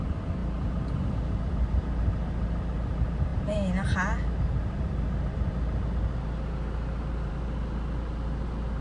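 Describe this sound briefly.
Toyota Fortuner's 2.4-litre four-cylinder turbo-diesel idling, heard from inside the cabin: a steady, low, even hum, running very smoothly.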